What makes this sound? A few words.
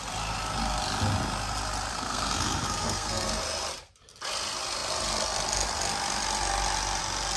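electric fillet knife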